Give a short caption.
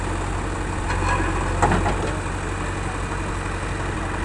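JCB 3DX backhoe loader's diesel engine running steadily while the backhoe arm is worked.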